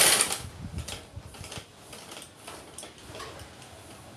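Sewing machine stitching a design piece onto a sleeve, stopping about half a second in; after that only light scattered ticks and clicks.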